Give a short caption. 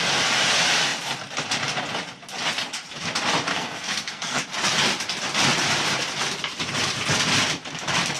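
Grain feed pours from a feed bag into a plastic drum.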